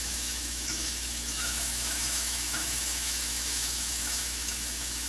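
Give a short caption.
Diced onions and sweet peppers frying in oil in a stainless steel pan, a steady sizzle. A fork stirs them.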